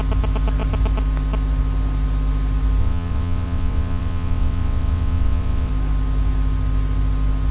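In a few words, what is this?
hum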